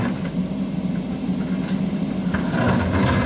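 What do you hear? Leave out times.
JCB 3DX backhoe loader's diesel engine running steadily under digging work, with scattered knocks and scrapes of the bucket on rock and soil.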